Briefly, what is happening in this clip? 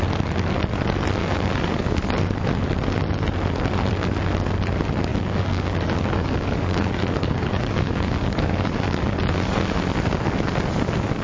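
Blade 350 QX quadcopter's brushless motors and propellers buzzing with a steady low hum in flight, heard from its onboard camera, with wind rushing over the microphone.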